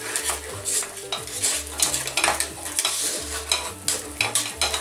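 Wire whisk beating mashed potatoes in a stainless steel saucepan, its wires clicking and scraping rapidly and unevenly against the pan.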